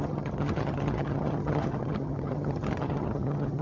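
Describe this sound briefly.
Strong, gusty wind buffeting the phone's microphone as a steady low rumble with irregular flutter.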